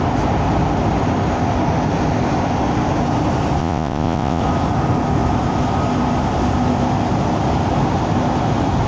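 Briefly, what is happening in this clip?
Steady interior drone of a double-decker bus driving through a road tunnel: engine and tyre noise with a faint steady whine, unchanging throughout.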